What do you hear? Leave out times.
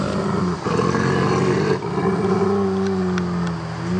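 Two wolves growling at each other in a dispute, voicing their quarrel rather than fighting. Long, low growls waver in pitch.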